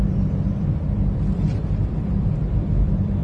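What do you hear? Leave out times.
Steady low rumble of outdoor background noise.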